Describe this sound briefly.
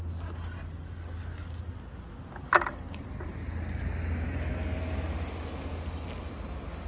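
Segway Ninebot G2D electric scooter rolling over asphalt against a steady low outdoor rumble.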